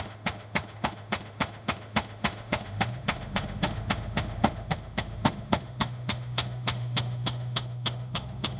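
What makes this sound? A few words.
pumpjack engine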